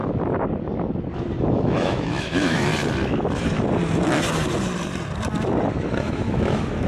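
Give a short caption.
Motocross dirt bike engines running hard, the engine note rising and falling repeatedly as the throttle is opened and closed over the jumps.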